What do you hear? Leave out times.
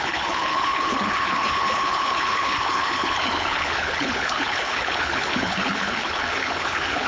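Steady rush of a river's flowing water.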